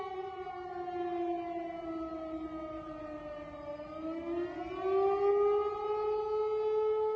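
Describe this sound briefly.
Civil-defense siren wailing.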